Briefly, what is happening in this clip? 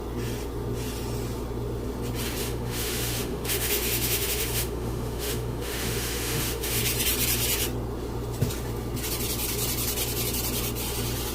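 Tissue and gloved fingers rubbing charcoal across drawing paper to blend it, in stretches of quick scratchy strokes over a steady low hum, with a few small knocks.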